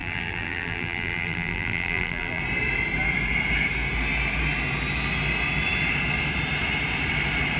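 McDonnell Douglas MD-83's rear-mounted Pratt & Whitney JT8D turbofans heard from inside the cabin while the jet taxis. There is a steady low rumble under a high whine that grows a little louder and higher about two and a half seconds in.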